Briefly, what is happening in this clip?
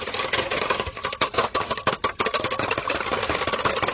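Wire balloon whisk beating eggs in a stainless steel bowl: a fast, even run of clattering strokes against the metal, with the bowl ringing steadily underneath.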